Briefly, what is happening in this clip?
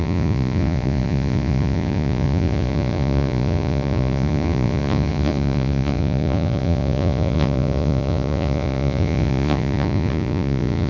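Hitachi Zaxis 210F excavator's diesel engine running steadily and close by as the machine works its arm.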